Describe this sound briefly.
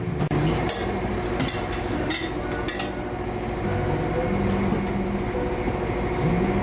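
Restaurant kitchen and counter clatter.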